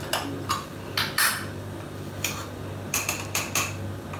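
Light metallic clicks and clinks from a metal tin of bicarbonate of soda and a steel spoon being handled at the kitchen counter. About a dozen sharp taps come at uneven intervals, and the loudest is about one and a half seconds in.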